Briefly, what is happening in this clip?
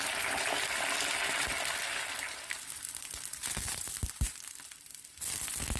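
Eggs frying in oil on a griddle pan, sizzling with crackles and pops.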